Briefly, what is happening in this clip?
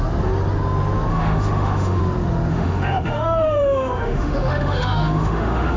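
Sherp amphibious ATV's diesel engine running steadily with a low drone.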